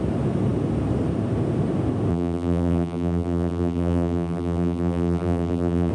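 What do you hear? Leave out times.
Steady low rumble of engine and airflow noise inside the cabin of a Bombardier CRJ700 regional jet with two rear-mounted General Electric CF34 turbofans, in the climb after takeoff.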